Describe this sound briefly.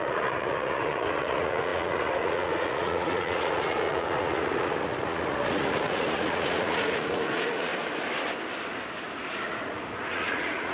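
Airbus A380-841's four Rolls-Royce Trent 970 turbofans on final approach to land, passing close.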